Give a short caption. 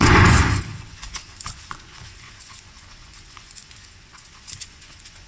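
Handling noise from a Mystic Majestic X kitesurf harness: small clicks and rustles of the webbing strap and buckle as the strap is threaded.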